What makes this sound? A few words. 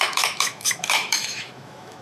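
spoon and bowl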